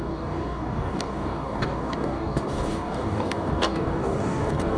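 Steady low rumble of a boat's engine ticking over out of gear, mixed with wind and sea noise, with a few sharp clicks scattered through it.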